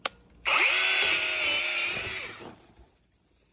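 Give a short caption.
Battery-powered Vanpore mini chainsaw cutting palm frond stalks in short runs, its electric motor whining as it spins up, with the chain rasping through the fibrous stalks between runs.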